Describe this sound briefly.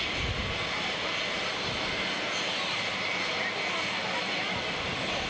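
Air Force One's jet engines running.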